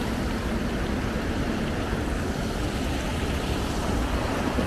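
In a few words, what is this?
weir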